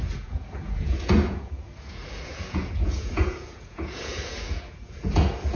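Dull knocks and clunks about every two seconds from someone shifting on a metal-framed workout bench, with heavy breaths in between.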